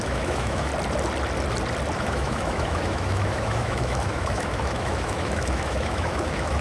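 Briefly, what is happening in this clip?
Running water flowing steadily, an even rushing and bubbling with no pauses or changes.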